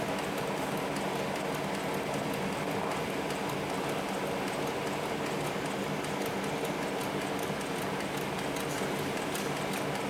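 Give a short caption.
Hightex 7273BV walking-foot industrial sewing machine, driven through a speed reducer, running steadily as it stitches through a thick 40 mm webbing sling: an even mechanical hum with a fine rapid ticking of needle strokes.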